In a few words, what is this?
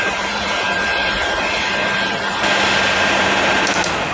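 heat gun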